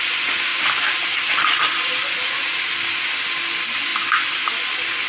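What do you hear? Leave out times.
Onion and garlic frying in oil in a kadhai, a steady sizzle.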